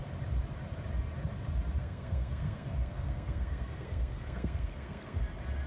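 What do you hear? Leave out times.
Toyota Tundra's 5.7-litre V8 idling in Park at roughly 800 to 1,000 rpm, a steady low rumble heard from inside the cab.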